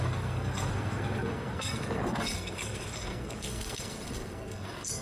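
Belongings being taken out of a car through its open door: scattered knocks and clinks, with one sharper knock about two seconds in, over a low steady rumble.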